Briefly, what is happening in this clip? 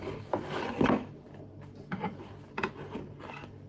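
Slotted spatula scraping and knocking against a pan, prising out toad in the hole that has stuck to it because the pan was not oiled.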